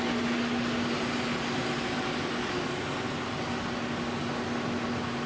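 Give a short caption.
Cincinnati 220-8XG centerless grinder running with its grinding wheel and regulating wheel turning.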